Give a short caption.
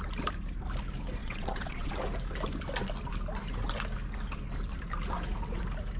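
Small sea waves lapping and gurgling among shoreline rocks, with many irregular little splashes and trickles over a steady low rumble.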